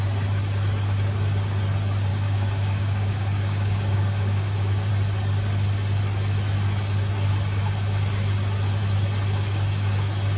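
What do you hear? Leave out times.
Samsung WW90J5456FW front-loading washing machine running mid-cycle with its drum at rest, giving a steady low hum.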